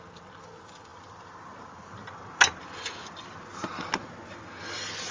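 Socket and breaker bar working on a truck's upper control arm bolt: one sharp metallic click about halfway through, then a few lighter ticks, over a low steady background hum.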